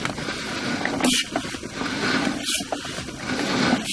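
Sewer inspection camera's push cable being pulled back out of the line in steady strokes, a brief rasp about every second and a half over a constant hiss, with one sharp click a little over a second in.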